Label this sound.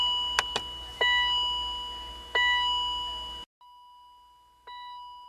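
car warning chime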